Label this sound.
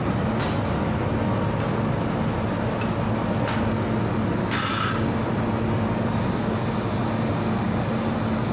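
scraper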